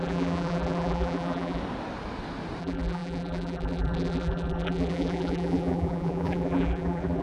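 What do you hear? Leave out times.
Small waves washing up the sand and around the feet, with wind buffeting the microphone.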